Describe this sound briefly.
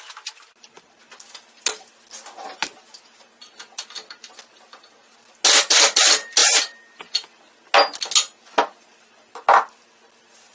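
Scattered clinks and knocks of metal tools and parts.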